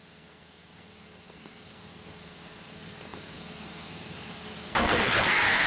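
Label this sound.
airplane engine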